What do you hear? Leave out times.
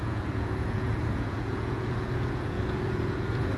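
Steady low hum of an idling engine, unchanging throughout.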